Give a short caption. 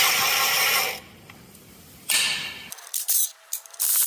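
Metal-on-metal work with a hand tool prying out the outer seal on a Case 310G dozer's final drive shaft. It opens with a sharp clank.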